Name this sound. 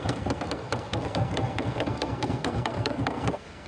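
desk banging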